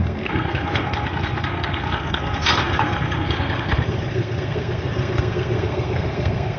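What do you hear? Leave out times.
An engine idling steadily.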